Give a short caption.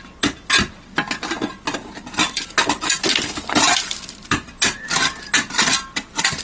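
A small steel trowel tapping and scraping against concrete blocks, chipping dried mortar off the foot of a plastered wall, with bits of rubble clinking.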